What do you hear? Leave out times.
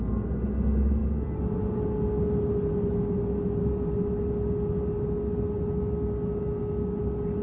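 Cabin noise of a CRJ-200 regional jet in descent: a steady rush of air with the hum of its rear-mounted GE CF34 turbofans.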